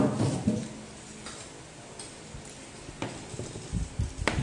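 Eating sounds at a table: a short, loud mouth sound from a diner eating soup just after the start, then a few sharp clinks of metal spoons against soup bowls.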